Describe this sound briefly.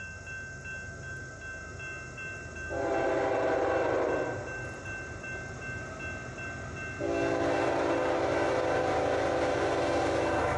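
BNSF freight locomotive's horn sounding four blasts, long, long, short, long (the first somewhat shorter), the grade-crossing signal, over a growing diesel rumble as the train approaches.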